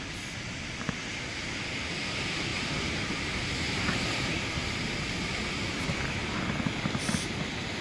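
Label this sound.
camera shutter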